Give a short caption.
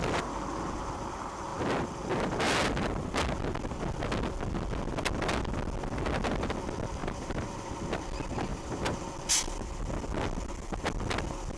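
Vehicle engines running, with rough low rumbling and scattered knocks.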